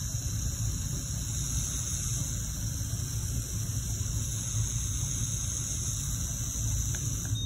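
Cordless endomotor spinning a rotary file in continuous reverse rotation (its P6 program, reverse 360°), running fast with a steady high-pitched whine that stops shortly before the end.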